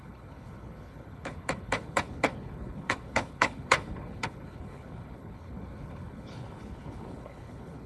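Slater's hammer striking while round slates are fixed to a chimney: a quick run of five sharp strikes, then four more, then a single last tap, about four a second.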